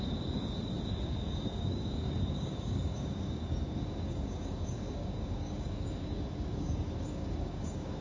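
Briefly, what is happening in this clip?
London Midland Class 350 electric multiple unit moving along the platform, a steady rumble of wheels and running gear.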